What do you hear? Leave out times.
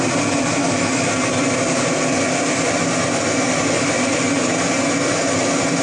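Hose-fed gas torch burning with a steady, unbroken hiss.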